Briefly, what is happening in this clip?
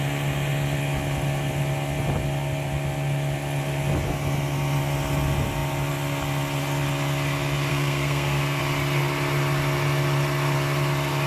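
Small boat's outboard motor running steadily at constant speed, pushing the boat along. Its pitch holds even throughout.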